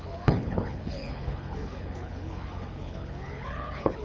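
Aerial fireworks going off: a loud bang about half a second in, trailed by a short echo and a smaller crack, then a second bang at the very end.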